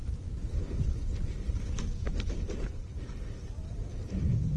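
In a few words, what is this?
wind noise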